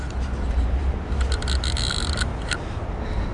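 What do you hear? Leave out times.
City street traffic noise: an even hiss of passing cars with a low rumble underneath.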